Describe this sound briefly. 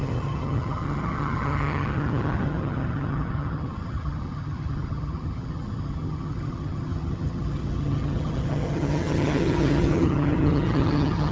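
Motorcycle engine running as it is ridden along a road, its note rising and falling with speed.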